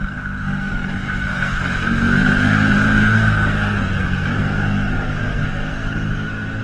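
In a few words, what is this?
ATV engine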